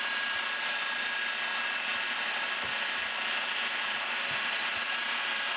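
Milling machine running with an end mill taking the final pass of a slot cut in a tapered broach bushing, a steady mechanical whine with faint irregular low knocks.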